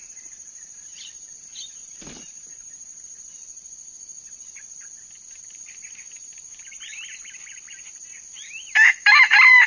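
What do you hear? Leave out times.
Red junglefowl cocks crowing.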